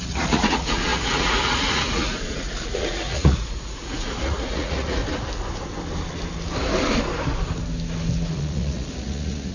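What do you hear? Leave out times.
Garden hose spray nozzle jetting water onto a truck's wheel well, tyre and body panels: a steady hissing spray that shifts as the stream moves over different surfaces.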